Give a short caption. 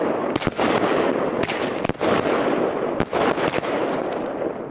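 Firework cake (compact) firing a rapid, sustained barrage.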